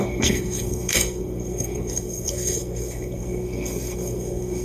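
Fabric scissors finishing a cut through felt and being put down: a loud knock at the start and a sharp click about a second in, then faint rustling of the felt being handled.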